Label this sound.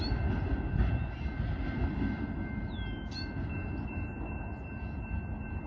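freight train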